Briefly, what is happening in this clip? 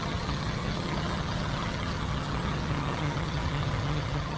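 GMC C7500 medium-duty truck engine idling steadily.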